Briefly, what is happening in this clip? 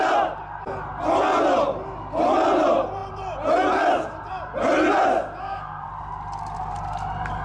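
A formation of Turkish commando soldiers shouting in unison: a long shouted phrase.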